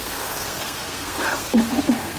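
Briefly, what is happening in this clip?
Food frying in a pan on a gas stove, a steady soft sizzle.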